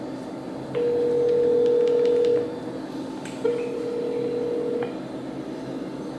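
Telephone ringback tone heard through a phone: two steady beeps, each about a second and a half long, with a short gap between them, while the call rings unanswered.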